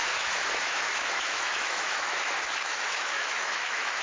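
Large audience applauding steadily, with the clapping easing slightly near the end.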